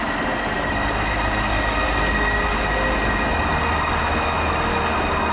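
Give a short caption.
Mil Mi-8-type twin-turbine helicopter lifting off.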